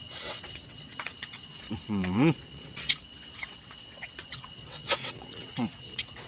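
Night insects chirping in a steady, fast pulsing trill. About one and a half seconds in comes a short hummed "mm" from a voice, with small clicks of eating and fish being picked apart.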